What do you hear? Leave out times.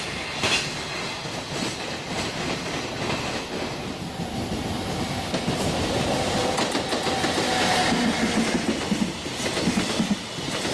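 Wheels of a long container freight train clattering over the rail joints as it passes at speed, in a quick, even clickety-clack.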